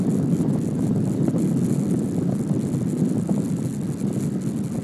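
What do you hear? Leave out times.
Steady low rush of wind on the microphone mixed with the rolling tyre noise of a Brompton folding bicycle on asphalt, with a few faint clicks.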